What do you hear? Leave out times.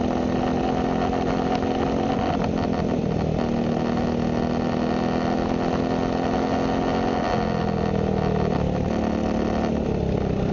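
Racing go-kart engine at high revs, its pitch dropping as it slows for corners and climbing again on the straights, several times over.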